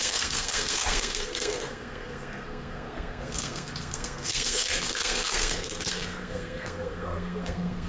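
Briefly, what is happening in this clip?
Foil wrappers of Topps Chrome baseball card packs being torn open and crinkled by hand, with cards handled between.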